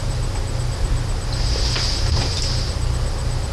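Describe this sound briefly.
A person sniffing the aroma of a glass of beer through the nose.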